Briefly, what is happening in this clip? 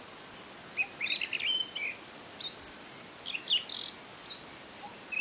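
Songbirds chirping and singing throughout, in short chirps and quick trills with brief pauses, over a faint steady hiss.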